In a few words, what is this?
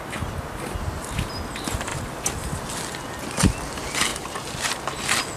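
footsteps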